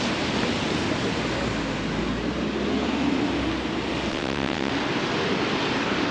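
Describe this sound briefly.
Traffic on wet city streets: a steady hiss of tyres on wet pavement that swells as vehicles pass.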